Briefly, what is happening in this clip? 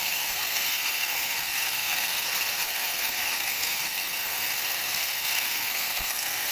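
Sawmill band saw ripping lengthwise through a large teak log, a steady hissing noise of blade and sawdust.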